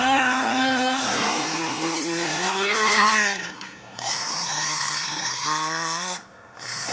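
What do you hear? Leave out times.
RC Baja buggy's 30.5 cc two-stroke engine revving hard, its pitch climbing and falling as the throttle is worked.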